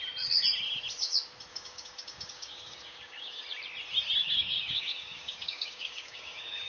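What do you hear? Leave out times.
Recording of a Blyth's reed warbler singing: unhurried phrases of mimicked notes, with dry clicking, ticking calls between phrases. A faint steady hum sits underneath.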